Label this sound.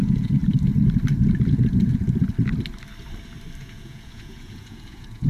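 scuba bubbles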